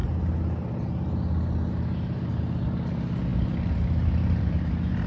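Wind buffeting the microphone: a loud, steady low rumble.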